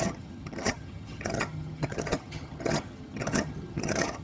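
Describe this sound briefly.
Hand-cranked miniature brass Case baler model working through its strokes.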